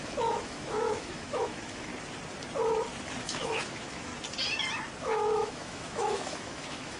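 Domestic cat meowing: a string of about eight short meows, one higher and thinner than the others about four and a half seconds in.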